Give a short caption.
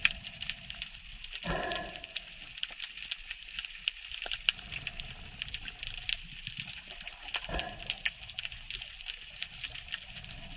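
Underwater ambience picked up by a camera under the sea during a spearfishing dive: a steady hiss full of fine crackling.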